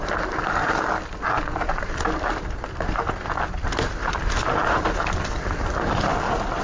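Specialized Turbo Levo SL e-mountain bike riding down a rough trail: a steady rush of tyres on dirt and rock, with many sharp knocks and clatters from the bike over bumps.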